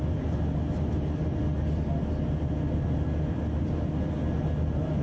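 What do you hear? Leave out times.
Steady cabin noise of an Airbus A319 climbing, heard from a seat over the wing: a low, even rumble of the jet engines and rushing air, with a few faint steady tones above it.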